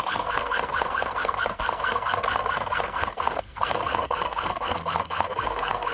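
Airsoft electric rifle firing long full-auto bursts: the gearbox motor whines steadily while the mechanism cycles with a rhythmic chirp about four to five times a second, with one brief break just under three and a half seconds in.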